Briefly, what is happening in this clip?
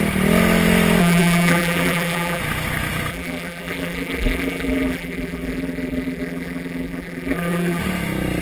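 Yamaha WR450F dirt bike's single-cylinder four-stroke engine riding a rough trail, revving up and backing off again and again as the throttle is opened and closed. A few sharp knocks as the bike goes over rocky ground.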